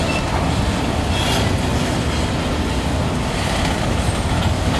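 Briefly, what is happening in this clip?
Freight train of autorack cars rolling past at slowing speed: a steady rumble of steel wheels on rail, broken by irregular clicks and clanks as the wheels pass over rail joints.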